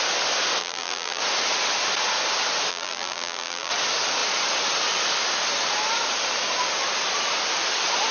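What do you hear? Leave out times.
Small waterfall pouring into a rocky mountain-stream pool, a steady rush of falling and running water.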